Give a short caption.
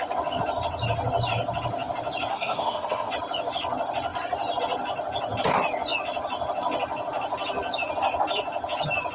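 Metal parts clicking and knocking as shafts and gears are fitted into a Rusi motorcycle engine's crankcase.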